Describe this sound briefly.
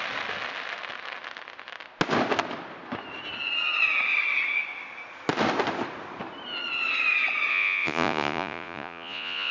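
Daytime fireworks display.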